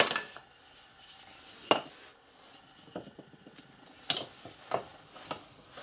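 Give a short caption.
Thin sheet-metal strip clinking and knocking against a steel bench vise and a round wooden former as it is handled and shaped: irregular clanks and taps.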